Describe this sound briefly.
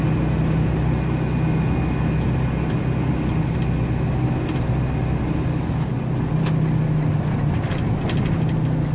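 Engine and road noise of a vehicle driving at a steady speed, heard from inside the cab: a steady low hum with a few faint clicks.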